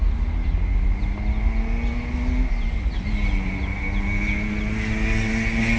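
Distant engines running: a steady low rumble under a faint, even engine hum, with a hiss building near the end.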